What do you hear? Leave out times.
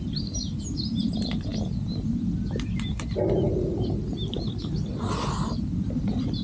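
Outdoor ambience.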